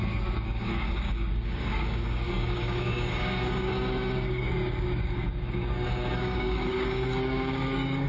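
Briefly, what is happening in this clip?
Race car engine heard from inside the cockpit, pulling hard as speed builds, its pitch climbing steadily.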